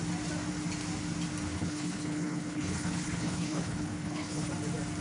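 Steady mechanical hum with a constant low tone, under an even hiss of seafood sizzling on a hot teppanyaki griddle. A few faint clicks of the chef's steel spatula come from the griddle.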